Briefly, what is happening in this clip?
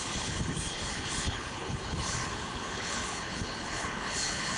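Bell 429 helicopter's twin turboshaft engines and main rotor running up on the pad.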